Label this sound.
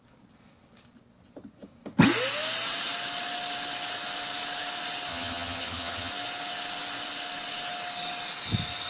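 paint sprayer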